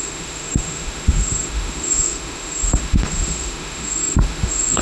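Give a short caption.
An insect sings a high, evenly pulsing chirp that runs on steadily, with faint low background noise.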